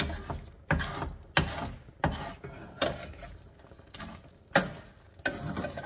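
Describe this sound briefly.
Metal spoon scraping and clinking against a stainless steel skillet while crispy corn tortilla pieces are stirred and folded into scrambled eggs.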